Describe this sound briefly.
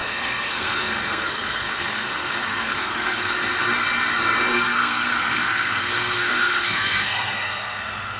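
Promaker PRO-SC1500 1500 W circular saw with a 24-tooth blade starting up and cutting through a 4 cm pine board, its high motor whine sagging a little under load.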